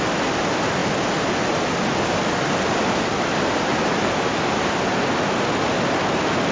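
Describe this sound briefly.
Mountain river in spate after a rainstorm, white water rushing through a narrow rock gorge, with water showering down from the gorge walls: a loud, steady rush.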